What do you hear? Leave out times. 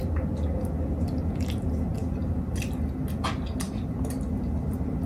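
A person chewing a mouthful of spaghetti, with small wet mouth clicks scattered through, over a steady low background hum.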